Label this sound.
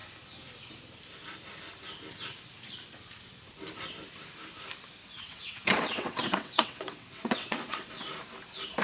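animal calls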